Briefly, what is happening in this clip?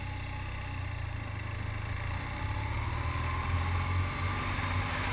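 BMW R1200GS boxer-twin engine pulling away from a stop and accelerating, growing steadily louder, with wind and road noise building as speed rises.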